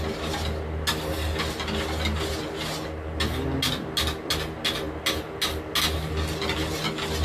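Wire whisk beating a thin kutsinta batter in a plastic mixing bowl: a quick, irregular run of clicks as the wires strike the bowl, busiest through the middle, over a steady low hum.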